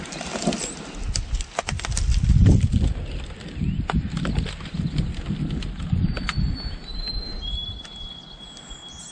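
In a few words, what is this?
footsteps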